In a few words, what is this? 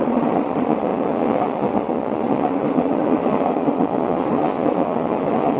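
train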